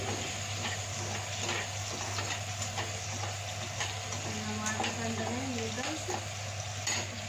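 Chopped onion sizzling in hot oil in a steel kadhai while a metal spatula stirs it, scraping and clinking against the pan now and then; the sharpest clink comes about six and a half seconds in. The onion is just turning light brown.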